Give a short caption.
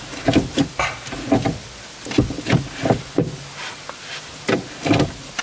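Manual gear lever of a VW Golf 6 being shifted through the gears, a run of clunks and clicks in several bursts as it moves in and out of each gear, testing that the newly fitted gear knob shifts properly.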